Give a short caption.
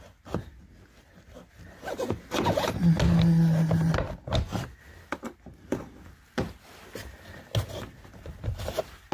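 Flathead screwdriver scraping and clicking against the plastic door-sill trim of a Ford Explorer as the trim is pried straight up, heard as a run of irregular sharp clicks and scrapes.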